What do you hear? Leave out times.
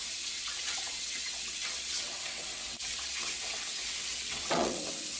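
Water running steadily from a kitchen tap into a sink.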